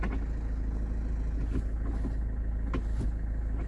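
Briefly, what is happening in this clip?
Citroën Xsara Picasso idling, with irregular ticking and rattling from the manual gear lever, a 'tak tak tak' that the owner says stops when the lever is held. The mechanic puts it down to play in the gear lever's inner ball joint.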